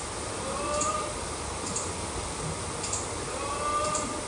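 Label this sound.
computer mouse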